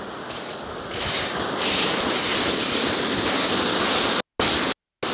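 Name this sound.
surf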